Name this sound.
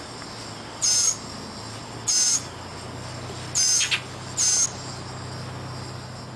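mockingbird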